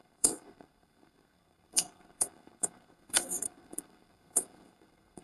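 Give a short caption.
Mouth sounds of someone eating fish and rice: irregular wet smacks and clicks of chewing, a dozen or so.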